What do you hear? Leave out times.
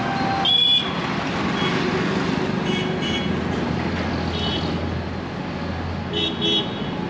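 Road traffic with motorcycles and cars passing, and vehicle horns honking several times.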